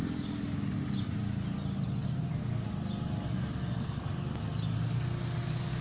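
Low, steady engine rumble from modified cars rolling slowly past in a line.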